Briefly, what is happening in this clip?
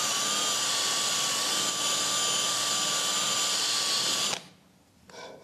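Power drill with a wire brush scrubbing surface rust off a brake disc.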